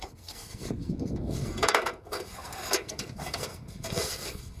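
Irregular scraping and knocking of metal as a bolt is worked as a lever against an exhaust bracket under the car to free it.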